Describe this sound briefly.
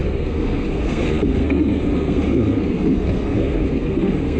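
A fishing kayak's engine running steadily as the kayak trolls: a low, even rumble, with water noise around the hull.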